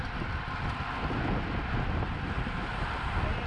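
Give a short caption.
Steady wind noise buffeting the microphone of a camera on a racing bicycle moving at speed on a paved road.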